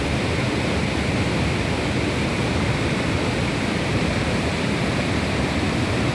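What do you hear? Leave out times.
A large waterfall rushing steadily: an even, unbroken noise of falling water.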